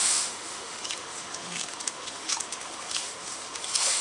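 River water being scooped up and dripping and trickling into a bowl of dry groundbait, to wet the mix. A short splash at the start and another about four seconds in, with scattered drips between.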